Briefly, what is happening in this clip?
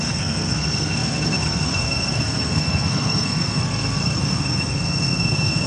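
Cicadas droning steadily at one unchanging high pitch, over a low rumble.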